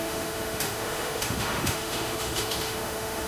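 Sharp metallic knocks and clanks from maintenance work on an M1 Abrams tank, faint and scattered at first, then two louder knocks close together near the end, over a steady machine hum.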